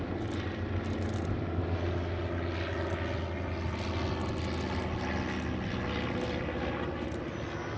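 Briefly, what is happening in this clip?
Single-engine piston propeller planes flying overhead, with a continuous engine drone whose pitch slowly drifts as they pass.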